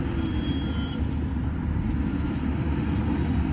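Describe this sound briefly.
Heavy diesel construction machinery engines running steadily under load, as dump trucks and earthmoving machines work rock and dirt.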